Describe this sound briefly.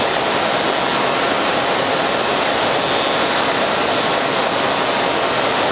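Bixler 3 RC plane's brushless electric motor and pusher propeller running steadily in flight, heard through the onboard camera together with a heavy, even rush of air noise.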